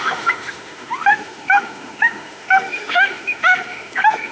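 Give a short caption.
Podenco hounds yelping.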